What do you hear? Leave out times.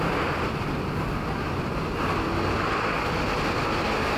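Steady running noise of a slowly moving train.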